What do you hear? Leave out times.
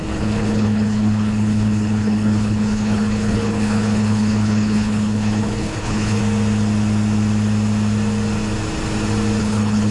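Cockpit drone of a BAe Jetstream 32's twin Garrett TPE331 turboprops and propellers in flight on approach to land: a loud, steady, deep hum with a slow wavering in its pitch tones.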